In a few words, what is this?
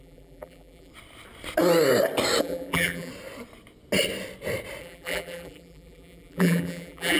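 cough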